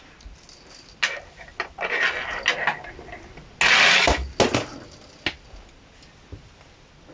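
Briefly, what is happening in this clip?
A small plastic toy monster truck and its plastic key launcher being handled on a wooden tabletop.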